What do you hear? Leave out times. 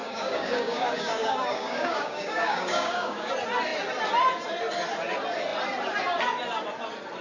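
Crowd of spectators chattering, many voices talking over one another at once.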